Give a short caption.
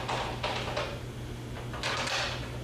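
Irregular small clicks and scrapes of hands working a spoiler piece against a Corvette's rear deck and starting its mounting screws, over a steady low hum.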